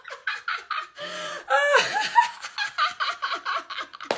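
A woman laughing hard in a fast string of short ha-ha bursts, about four a second, as part of a deliberate laughter exercise.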